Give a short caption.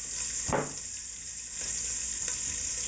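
Bacon and bacon fat frying in a pot, a steady sizzle.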